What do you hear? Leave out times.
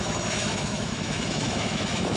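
A helicopter flying, its rotor blades beating in a fast, even rhythm over a steady high whine.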